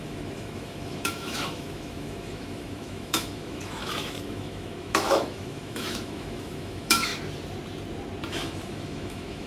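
Spatula scraping and knocking against a metal wok as a thick chilli sambal with fish is stirred, in irregular strokes every second or two over a steady low background.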